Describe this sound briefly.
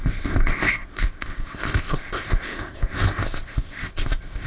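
Handling noise on a GoPro camera.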